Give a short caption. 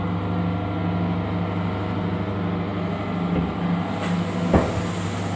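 A steady low mechanical hum.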